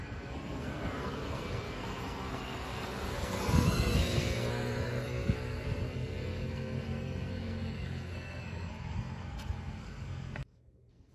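Outdoor traffic ambience with wind rumbling on the microphone. A motor vehicle passes about four seconds in, its sound swelling and then falling away in pitch. Near the end the sound cuts off abruptly to quiet room tone.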